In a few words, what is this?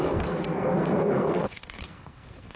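leaves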